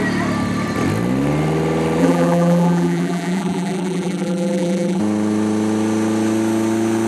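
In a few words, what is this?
car engine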